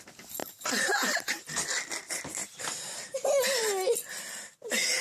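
People laughing in several breathy, giggling bouts, with rising and falling squeals of laughter.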